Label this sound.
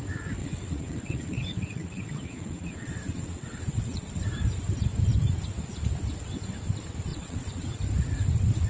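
bird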